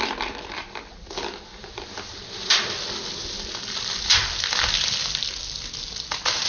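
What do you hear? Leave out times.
Diet soda geyser erupting from a bottle after Mentos are dropped in.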